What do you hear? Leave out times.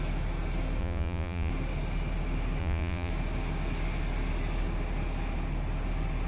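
Heavy diesel engines of a Volvo EC950E crawler excavator and a Belaz haul truck running steadily as the excavator loads the truck.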